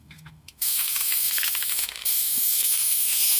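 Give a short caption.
Aerosol spray-paint can spraying onto a wall.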